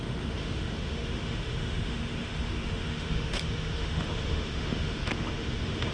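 Steady low rumble of wind buffeting the camera's microphone outdoors, with a faint steady hum underneath and two sharp clicks about three and a half and five seconds in.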